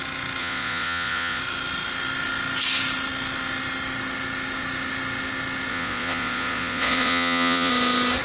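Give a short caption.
Hydraulic power unit running a Kitagawa S1552 rotating hydraulic actuator cylinder on a test stand.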